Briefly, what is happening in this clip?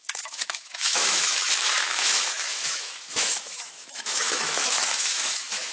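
A taped cardboard box being opened, with scattered small crackles and clicks.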